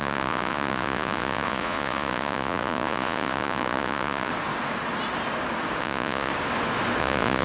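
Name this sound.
bird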